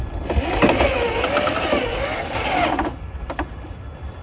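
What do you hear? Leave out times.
Electric motor and gear drivetrain of a Traxxas TRX-4 Chevy K10 RC crawler whining, rising and falling in pitch with the throttle, with tyres scrabbling and scraping over rocks and dirt and small clicks and knocks.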